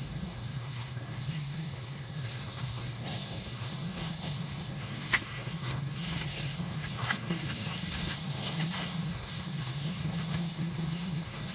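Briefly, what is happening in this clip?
Steady, high-pitched insect chorus droning without a break.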